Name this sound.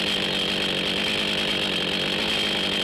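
chainsaw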